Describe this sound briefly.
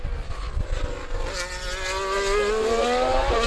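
Formula 1 car's turbocharged V6 hybrid engine under power.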